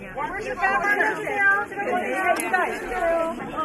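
Several people talking at once in overlapping chatter, with no single voice standing out.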